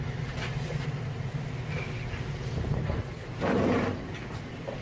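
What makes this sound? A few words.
machine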